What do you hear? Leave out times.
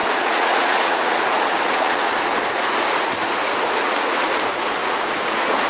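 Fast river current running over a rocky bed: a steady rush of flowing water.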